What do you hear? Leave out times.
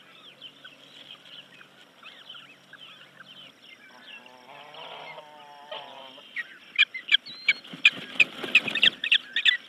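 Adult ospreys calling at the nest.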